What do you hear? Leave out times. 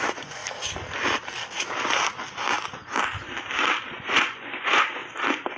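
Ice chunks coated in matcha and milk powder crunched between the teeth, close to a clip-on microphone.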